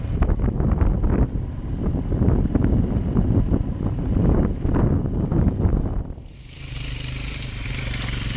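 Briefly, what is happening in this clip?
Royal Enfield motorcycle ridden along a rough gravel track, heard from the rider's helmet: engine running under wind noise and rattle.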